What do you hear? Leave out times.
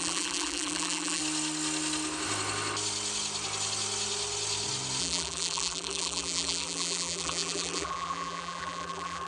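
Wood lathe spinning a cherry-wood blank while a hand-held turning gouge cuts into it, giving a steady scraping rush of shavings coming off.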